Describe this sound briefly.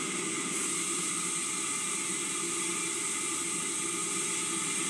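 Sawmill saw running steadily, a loud, even mechanical din, while a plank is pushed along the saw bench.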